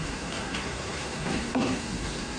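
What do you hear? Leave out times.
Food frying in hot oil in a pan with a steady sizzle, stirred with a utensil that knocks and scrapes against the pan several times.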